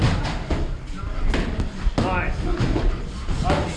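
Boxing sparring: a run of sharp thuds and slaps from gloves striking and feet moving on the ring canvas, with a short shout about two seconds in.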